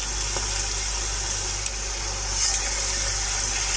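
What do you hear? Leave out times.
Onion bonda batter frying in hot oil in a steel kadai: a steady, high-pitched sizzle with a few sharp crackles and pops scattered through it.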